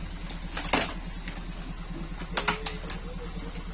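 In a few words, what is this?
cardboard box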